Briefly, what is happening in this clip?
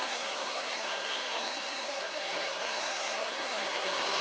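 Autorack freight cars of a CSX train rolling past.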